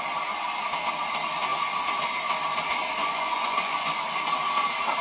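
Large sawmill band saw running steadily with a constant whine over a hiss, with a few faint knocks of wood being handled.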